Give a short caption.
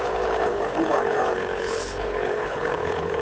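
Corded handheld electric massager running with a steady motor hum.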